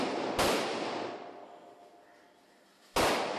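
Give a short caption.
A string of firecrackers going off.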